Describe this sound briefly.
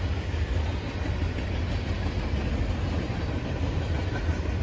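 CSX freight train's tank cars and covered hoppers rolling past close by at speed: a steady, loud rumble and rattle of steel wheels on rail.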